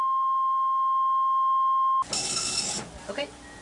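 Steady 1 kHz reference tone, the line-up tone at the head of a videotape, held for about two seconds and then cut off abruptly. A short burst of hiss follows.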